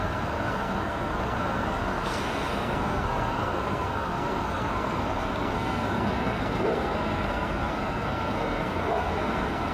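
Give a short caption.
Mack E7 six-cylinder diesel of a parked RD690S oil tank truck running steadily.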